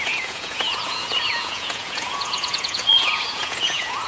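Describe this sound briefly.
Nature ambience of many birds calling and chirping, whistled notes and quick chirps overlapping without a break.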